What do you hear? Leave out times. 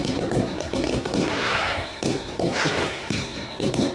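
Fireworks going off: a rapid, uneven string of sharp pops and bangs as a volley of rising comet shells launches, with a few short hissing rushes among them.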